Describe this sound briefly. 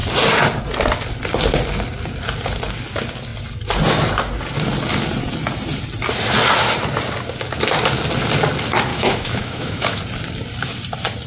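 Hands squeezing and crumbling dry powdery blocks mixed with cornstarch and confetti. The sound is a steady gritty, crunchy crackle with irregular louder crunches each time a handful is squeezed.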